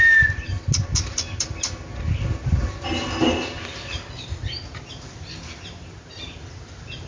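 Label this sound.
parrot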